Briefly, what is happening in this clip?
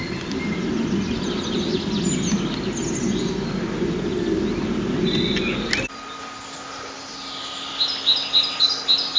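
Outdoor ambience with small birds chirping repeatedly over a steady background.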